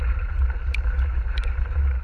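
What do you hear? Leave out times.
Mountain bike riding a wet gravel track: a steady, heavy rumble of wind buffeting the action camera's microphone, mixed with the hiss of tyres rolling over wet stones and scattered small clicks and rattles.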